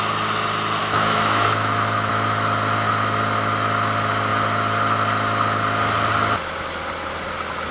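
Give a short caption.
Small fishing boat's engine running steadily under way, an even drone.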